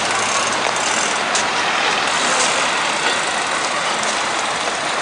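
Outdoor city ambience: a steady wash of road traffic, with a few faint light clicks.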